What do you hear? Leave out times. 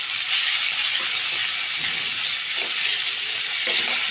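Sliced onions sizzling in hot oil in a kadhai over a full gas flame, a steady hiss. A wooden spatula stirs them, and its scrapes and taps against the pan come through as scattered short clicks.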